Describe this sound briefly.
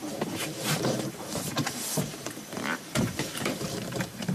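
Handling noise from a phone camera held against car upholstery: soft rubbing and rustling with scattered small clicks and knocks.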